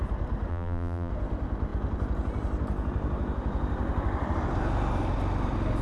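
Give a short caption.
Motorcycle engine running steadily at road speed with wind rushing over the helmet-mounted microphone.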